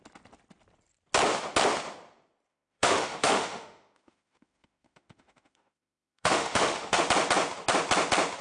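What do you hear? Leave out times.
Glock 19 9mm pistol firing: four quick double taps.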